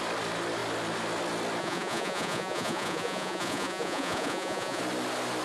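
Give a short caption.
MWFly four-cylinder boxer aircraft engine running on a test stand: a loud, steady drone with an even engine hum that holds a constant speed.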